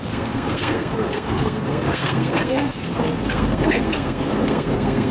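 Meat sizzling steadily over a charcoal grill, a dense crackling hiss with flames flaring from the fat, with a few light clinks of utensils.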